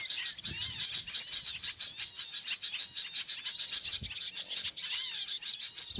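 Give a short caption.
Dense, continuous chorus of many small songbirds chirping and twittering over one another, a bird-lure recording that mixes bulbul and flycatcher calls. A few dull low thumps sound now and then.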